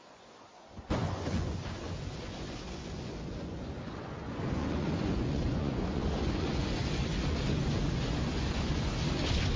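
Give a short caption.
Rocket launch roar.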